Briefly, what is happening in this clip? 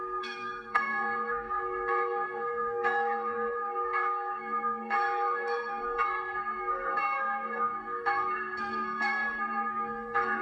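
Church bells swinging and ringing in the tower, heard close up.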